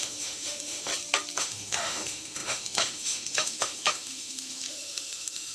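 A utensil stirring and scraping sabudana and sugar around a nonstick frying pan, over a steady sizzle as the sugar melts into syrup in ghee. The scrapes come about two or three a second and stop about three and a half seconds in, leaving the sizzle.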